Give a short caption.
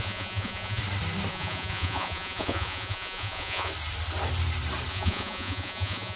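Onion-and-spice masala sizzling in oil in a nonstick kadhai while a wooden spatula stirs and scrapes it.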